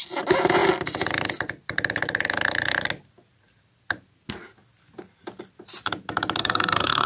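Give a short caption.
Syringe pushing cleaning solution and air into the clogged black-ink inlet of an Epson WorkForce WF-3640 printhead, gurgling and sputtering as the liquid is forced through the blocked nozzle.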